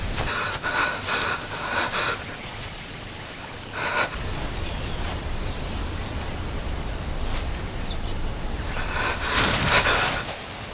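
A person breathing hard in short gasps over a low rumble of ambience, with a loud gasp near the end.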